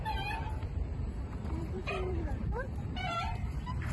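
Squeaky metal swing hangers or chains creaking in short, meow-like squeals that come back every second and a half or so as the swings go back and forth, over low wind rumble on the microphone.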